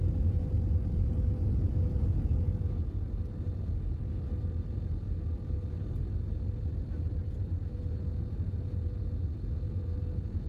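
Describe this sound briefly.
Jet airliner cabin noise at a window seat over the wing: a steady low rumble of engines and airflow with a faint steady whine.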